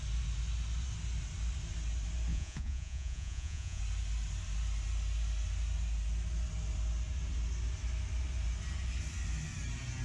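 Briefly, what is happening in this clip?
Electric angle grinder cutting the sheet-metal roof of a car: a steady, loud grinding hiss over a low rumble.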